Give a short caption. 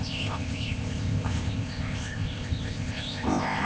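A cow mooing.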